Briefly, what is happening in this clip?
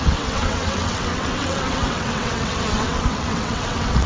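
Honey bees flying in and out of a hive entrance, a faint, steady buzz of many wings. A few brief low thumps break in.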